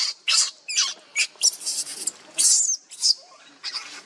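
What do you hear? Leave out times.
Infant macaque crying.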